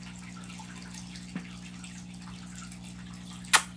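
A single sharp, short lip-smacking kiss about three and a half seconds in, with a fainter click about one and a half seconds in, over a steady low hum.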